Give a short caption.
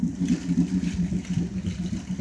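Steady low mechanical rumble with a hum.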